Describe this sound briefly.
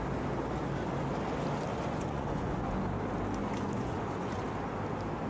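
Steady rumble of road traffic, with low engine hum running under an even wash of noise.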